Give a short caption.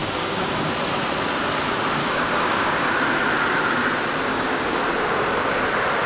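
Steady rushing of running water from a nearby waterfall.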